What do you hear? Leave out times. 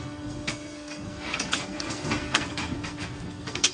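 Shoe-factory pressing machines running: a steady machine hum with irregular sharp clanks and clicks as the presses are worked.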